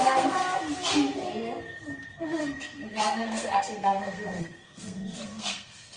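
Indistinct chatter of several people talking at once, voices overlapping.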